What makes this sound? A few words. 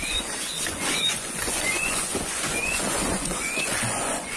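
bird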